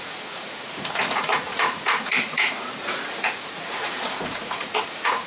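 Light clicks and taps as the aluminium cylinder head of a 156FMI (CG125-clone) engine is rocked by hand and worked loose on its studs. A quick cluster of sharper clicks about one and a half seconds in, then a few scattered ones.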